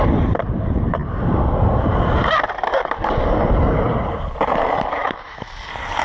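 Skateboard wheels rolling on concrete with a steady rumble, broken by sharp clacks at uneven moments. There is a heavy thump near the end.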